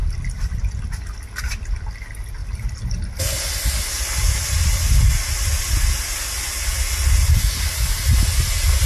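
Steady hiss of running water that starts abruptly about three seconds in, over a low, uneven rumble.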